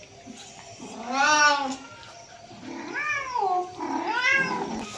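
Domestic cat meowing three times, long meows about a second apart, each rising and then falling in pitch.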